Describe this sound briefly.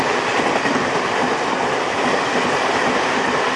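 A WAP-4 electric locomotive's horn sounds in two long blasts.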